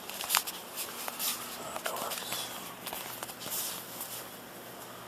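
Footsteps on a tiled shop floor, with scattered clicks and light rustles and a sharper click about half a second in, over a steady low hum.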